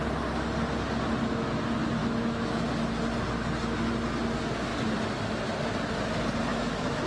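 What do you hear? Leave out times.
Forage harvester running at work with a steady drone and a constant hum while chopping maize and blowing it into a trailer.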